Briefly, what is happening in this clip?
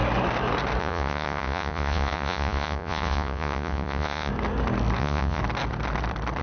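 Wind rumble and rattling crackle on a bicycle-mounted action camera while riding, with oncoming cars and a small truck passing in the other lane.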